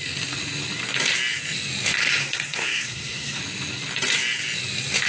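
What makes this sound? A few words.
marble run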